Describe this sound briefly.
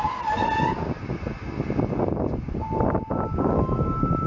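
Electric locomotive of ZSSK class 240 and its passenger coaches rolling slowly by: a steady rumble of steel wheels on rails.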